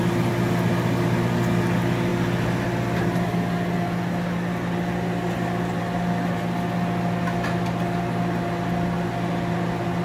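Steady electric fan-motor hum with an even hiss, unchanging throughout; a faint higher tone joins about two and a half seconds in.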